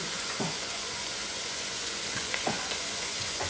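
Meat and vegetables sizzling in a steel pot on a portable butane gas stove: a steady hiss, with a few light clicks and knocks.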